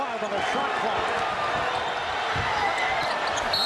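Arena crowd noise from the game broadcast, with a basketball being dribbled on the hardwood court. A short, high referee's whistle sounds near the end.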